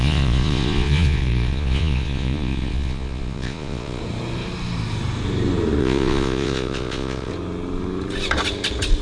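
Small single-cylinder 150cc motorcycle engine running as the bike pulls away, rising in pitch about five seconds in, then fading, with a few sharp knocks near the end.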